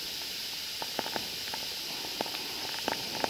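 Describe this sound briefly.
A black nylon food bag rustling in bursts as hands press the air out of it and fold it shut to make it airtight.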